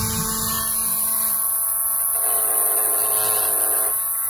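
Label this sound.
rotary tool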